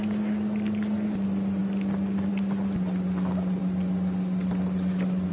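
Pug licking and chewing at a cupcake on a stone countertop, scattered small wet clicks and smacks, over a steady low hum that drops slightly in pitch twice.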